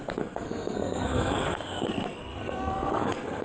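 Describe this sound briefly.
Fireworks and firecrackers going off all around in a continuous, irregular stream of sharp bangs and crackles.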